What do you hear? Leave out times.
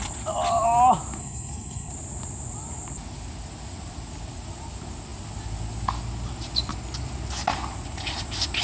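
Tennis balls struck by rackets and bouncing on a hard court.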